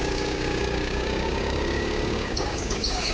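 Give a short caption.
Go-kart engine running hard at close range. Its pitch climbs as the kart accelerates out of each corner and falls back when the driver lifts off, over and over on each lap section.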